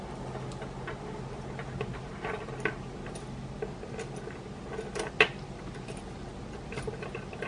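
Plastic LEGO Technic connector pieces clicking and rattling against each other as they are handled and pressed together: a dozen or so scattered small clicks, the sharpest about five and a half seconds in, over a faint steady hum.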